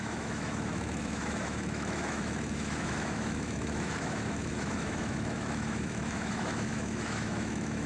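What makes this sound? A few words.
boat engine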